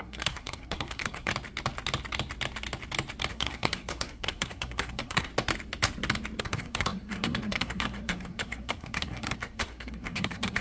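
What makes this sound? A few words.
computer keyboard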